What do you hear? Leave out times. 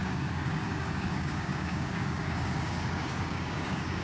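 A small engine running steadily throughout.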